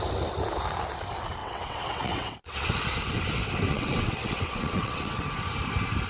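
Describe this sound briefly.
Single-engine floatplane's propeller engine running steadily as the plane taxis and takes off across the water.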